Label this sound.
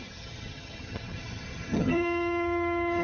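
train horn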